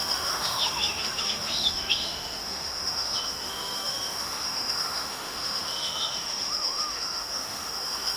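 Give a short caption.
Tropical forest ambience.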